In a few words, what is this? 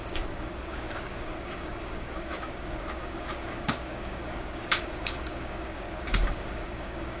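toy cars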